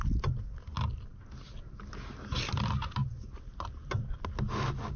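Eating at a table: spoon and fork clicking and scraping against a plate and plastic containers, a few sharp clicks over a steady low rumble.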